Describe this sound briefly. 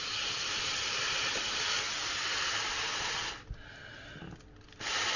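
Air blown through a straw into a self-sealing candy cane balloon to inflate it.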